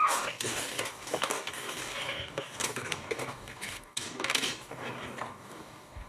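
Die-cast toy cars and plastic toy hauler trucks clicking and clattering as they are handled, set down and pushed along a tabletop, in many small irregular knocks. A brief high chirp rises and falls right at the start.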